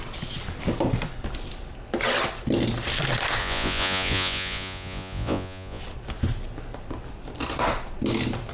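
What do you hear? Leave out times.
Trading-card box being unpacked by hand: cardboard and bubble wrap torn and crinkled, an irregular run of rustling with scattered sharp clicks.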